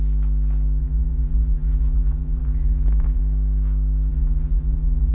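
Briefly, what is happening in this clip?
Loud, steady electrical mains hum on the recording: a low buzz with evenly spaced overtones that does not change.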